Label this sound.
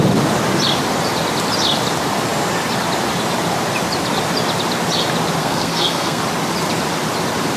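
bird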